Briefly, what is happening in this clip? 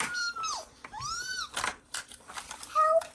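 A young girl's high-pitched strained squeals, four in a row, each rising and falling in pitch, as she pulls hard at a plastic capsule.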